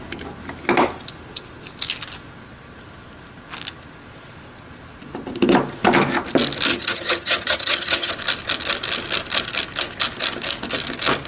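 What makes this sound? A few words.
screwdriver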